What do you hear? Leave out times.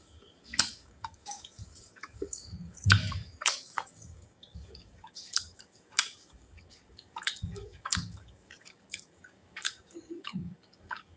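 Close-up chewing and crunching of very hard, oven-baked and dried clay pieces.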